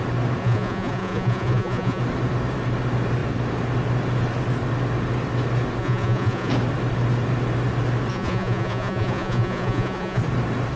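Room tone: a steady low hum with one sharp knock about six seconds in.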